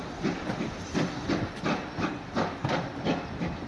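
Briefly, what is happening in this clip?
Steam locomotive working hard as it hauls its train away.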